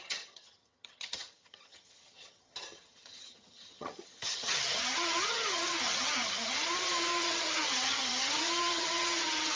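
Small pneumatic die grinder with a flap wheel polishing rust and corrosion out of the bore of an aluminum casting. It starts about four seconds in, after a few clicks and knocks of handling, as a loud hiss of exhausting air with a whine that wavers and dips as the wheel loads against the bore. Near the end it gets quieter and the whine rises in pitch.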